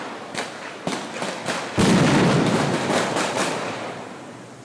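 Staged gunfire from a police drill: scattered sharp shots, then about two seconds in a much louder, dense volley that rings and echoes and dies away over the next couple of seconds.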